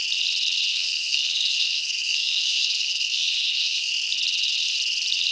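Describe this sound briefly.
Insect chorus.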